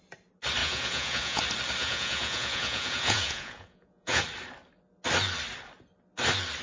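Countertop blender blending a thick fruit-and-milk smoothie: it starts about half a second in and runs steadily for about three seconds, then is switched on in short pulses about once a second.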